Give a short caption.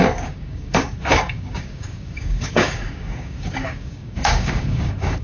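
Dirt bike fork tube being slid up through the aluminium triple clamps.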